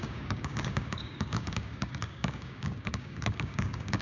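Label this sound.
basketball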